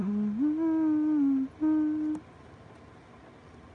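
A woman humming with her mouth closed: a long note that steps up and then slowly sags, followed by a short second note at about two seconds.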